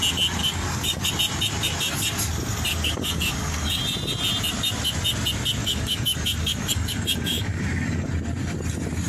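Car driving, with steady engine and road rumble heard inside the cabin, and a rapid high-pitched pulsing chirp over it, about four pulses a second, for much of the time.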